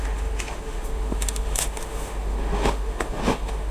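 Metal spoon scooping and scraping crunchy purple shaved ice in a plastic cup, a series of short crisp crackling strokes, over a steady low hum.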